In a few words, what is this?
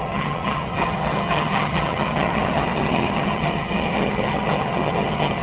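steam locomotive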